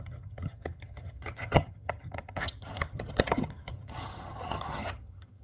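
A paperboard playing-card tuck box and its deck being handled: the flap is worked open and the deck slid out. There are small clicks and rustles, a sharper click about two seconds in, and a scraping rustle of about a second near the four-second mark.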